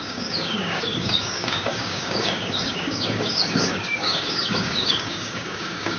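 Birdsong: many small birds chirping and twittering in quick, overlapping calls, a forest ambience.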